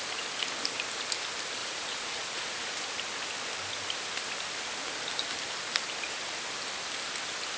Ljungskile, Sweden - Ivarsbo Sjö - binaural
the quietest place; recorded with OKM II with Zoom H4n
November 2017